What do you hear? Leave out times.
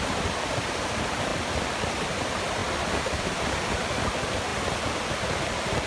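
Excavator with a hydraulic scrap shear running steadily, heard as a dense, even rushing noise.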